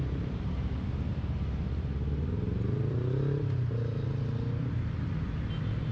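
Traffic of motorcycles and cars pulling away from a level crossing: a steady low engine rumble, with engines revving up and down about halfway through.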